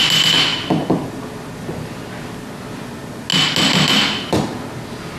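Glass espresso tamper tapped against a metal portafilter: two quick runs of about five sharp clinks, one at the start and one about three seconds in, each with a short ringing note, and a few single taps between.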